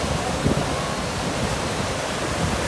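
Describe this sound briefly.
Rough sea surf breaking and washing up the beach in a steady rush, with wind rumbling on the microphone.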